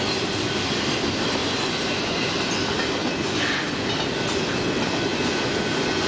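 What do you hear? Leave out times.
Double-stack intermodal freight train's well cars rolling past: a steady, loud rumble and rattle of steel wheels on rail, with occasional sharp clicks and a faint high wheel squeal at times.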